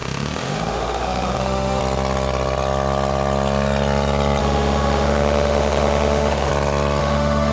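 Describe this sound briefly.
1963 Montgomery Ward Sea King 5 hp two-stroke outboard motor running on a stand out of the water, cooling water spraying from the lower unit.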